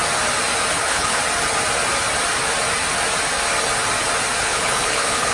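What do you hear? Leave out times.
Carriage sawmill machinery running: the saw blade and its drive motors make a steady, even mechanical noise with no change.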